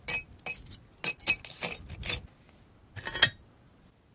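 Scrap artillery rotation bands dropped piece by piece into a metal crucible, about ten sharp metallic clinks over three seconds and a last clattering pair near three and a half seconds in.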